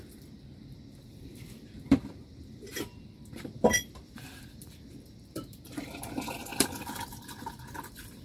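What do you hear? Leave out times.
Metal cooking pots knocking and clinking now and then as they are handled.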